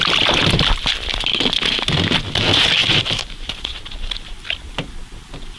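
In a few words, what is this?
handling noise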